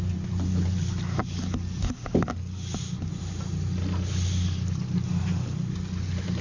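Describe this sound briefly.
Twin outboard motors idling with a steady low hum.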